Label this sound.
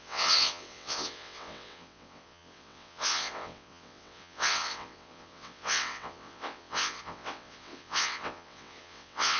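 ratchet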